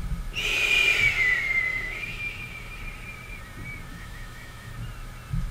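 A person softly whistling: a faint single high note about half a second in that slides slowly down in pitch and fades out over about three seconds, with a breathy hiss under it.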